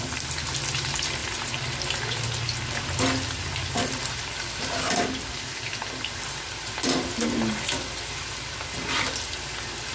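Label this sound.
deep frying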